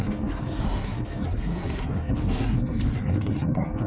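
Steady low rumble of car road and engine noise heard inside the cabin, with a few faint clicks or rattles in the second half.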